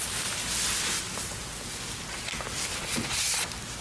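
Sheets of paper rustling as they are handled and leafed through, in two soft swells, with a couple of light taps.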